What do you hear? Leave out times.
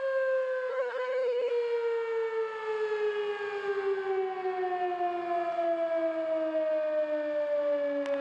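Sterling M-10 electromechanical outdoor warning siren sounding a short attack signal.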